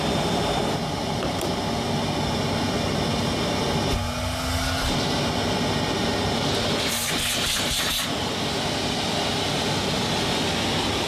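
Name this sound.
vacuum cleaner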